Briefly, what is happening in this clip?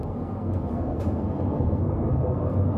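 Small automated sightseeing tunnel car running along its guideway: a steady rumble with a few faint clicks.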